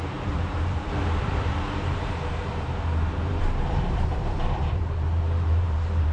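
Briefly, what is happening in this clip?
Disney Skyliner gondola cabin running along its cable, heard from inside the cabin: a steady low hum with a few faint steady tones above it.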